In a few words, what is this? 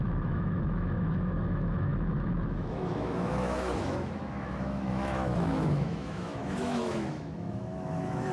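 race car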